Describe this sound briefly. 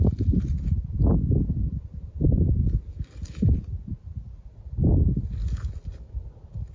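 Wind buffeting an outdoor microphone, an irregular gusting low rumble that starts after a moment of silence, with a few brief crunches of shoes shifting on loose gravel.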